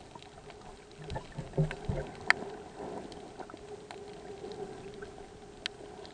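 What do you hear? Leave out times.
Muffled underwater ambience picked up by a GoPro inside its waterproof housing: a steady low hum with scattered sharp clicks.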